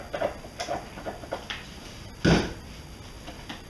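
Dull scissors snipping excess eel skin from the front of a plug: a run of small faint clicks, then a single loud sharp knock about two and a half seconds in.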